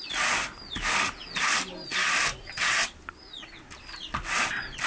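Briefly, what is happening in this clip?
A pair of wire-toothed hand cards brushing raw wool.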